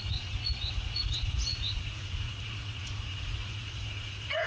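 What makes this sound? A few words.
rooster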